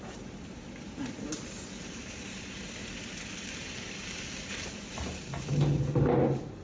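Rice and tomato stuffing for grape-leaf sarma sizzling in a pan while a wooden spatula stirs chopped parsley into it, a steady hiss with a sharp click about a second in. A brief louder sound comes near the end.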